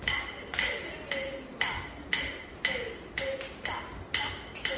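A wooden stick striking a wooden block (thattu kazhi) in a steady beat, about two sharp strikes a second with some quicker pairs, each leaving a short ringing tone. It keeps time for Bharatanatyam dance steps.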